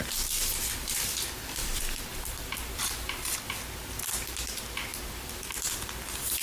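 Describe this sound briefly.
Trading cards being handled: irregular light clicks, snaps and rustles of card stock sliding and tapping against other cards and the table.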